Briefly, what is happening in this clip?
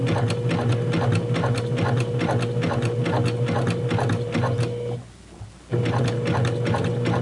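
Straight-stitch home sewing machine running, its motor humming steadily under a rapid even clatter of needle strokes as it top-stitches through folded denim layers of a flat felled seam.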